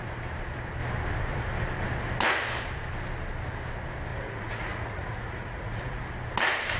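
Two handgun shots fired in an indoor range, about four seconds apart, each a sharp crack with a short echo. A steady low hum runs underneath.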